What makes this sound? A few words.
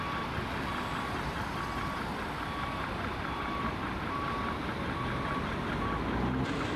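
truck engine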